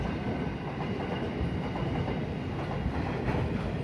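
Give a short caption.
Freight train of empty flat wagons passing at speed: steady rumble and clatter of the wagons' wheels over the rails, with a faint high wheel squeal and a couple of sharp knocks.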